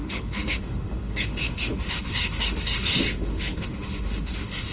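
Finch nestlings begging in a nest box: rapid, high-pitched chirping calls in repeated bursts, busiest in the middle and again near the end.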